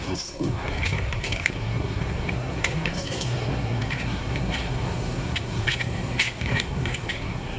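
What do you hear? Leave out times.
Irregular light metallic clicks and clinks as a brush cutter's steel metal blade and chrome cup washer are fitted by hand onto the gearbox, over a steady low hum.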